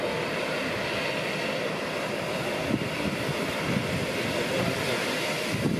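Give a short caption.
Steam locomotive venting steam: a steady hiss that does not let up.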